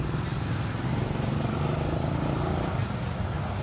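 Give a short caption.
Outdoor background ambience: a steady low rumble with a faint even hiss above it, with no distinct events.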